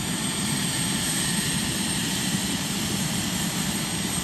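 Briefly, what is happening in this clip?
Airbus H145 helicopter running on the ground with its main rotor turning, its twin Safran Arriel 2E turboshaft engines giving a steady high turbine whine over a low, even rotor drone.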